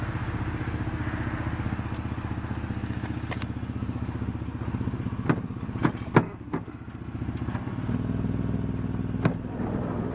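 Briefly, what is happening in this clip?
2003 Ford Windstar's V6 engine idling steadily.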